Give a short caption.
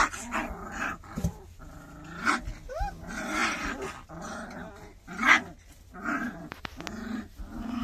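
Three-week-old puppies whining and squealing.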